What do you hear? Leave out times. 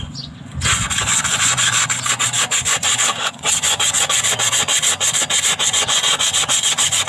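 Sandpaper rubbed by hand over a welded stainless-steel exhaust tip.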